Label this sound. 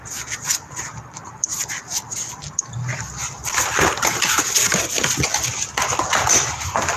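handling noise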